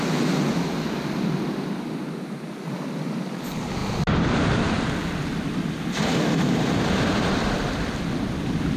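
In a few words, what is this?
sea waves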